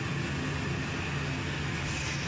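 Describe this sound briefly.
High-frequency PVC welding machine running with a steady low hum, broken by several short hisses of compressed air, mostly in pairs, as its pneumatic cylinders press the welding die down and let it up again.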